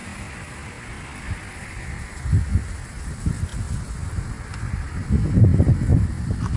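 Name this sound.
microphone noise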